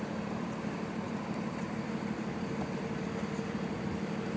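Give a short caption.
Road traffic on a multi-lane city street: a steady low hum with an even haze of tyre and engine noise.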